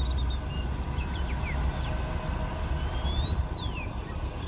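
SANY truck crane's diesel engine running at idle, a steady low rumble with a faint even hum above it. Birds chirp several times over it with short sliding calls.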